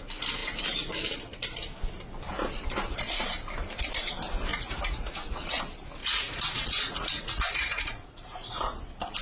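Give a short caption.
A dog eating from a plastic slow-feeder bowl: a steady run of small clicks and rattles as it noses and crunches the food among the bowl's ridges.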